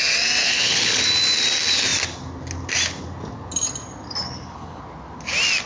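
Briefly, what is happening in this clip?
Cordless drill boring into an aluminium door profile.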